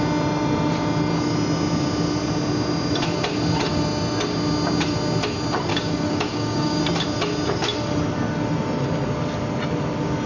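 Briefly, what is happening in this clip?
Hydraulic forging press running.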